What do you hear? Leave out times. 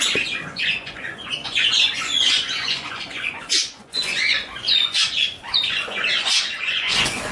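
Canary chirping in a steady stream of short, high calls, with sharp clicks among them.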